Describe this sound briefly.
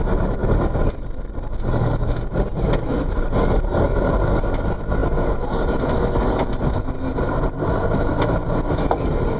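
Small garden tractor engine running hard as it pulls a sled.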